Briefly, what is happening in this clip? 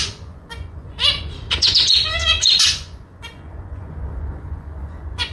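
Male zebra finch singing in rhythmic phrases of nasal notes that sound like a small, slightly out-of-tune clarinet. After a brief silence it sings five phrases.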